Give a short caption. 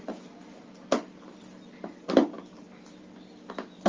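Handling noise from a microfibre mop head being worked onto a spin mop's plastic head plate.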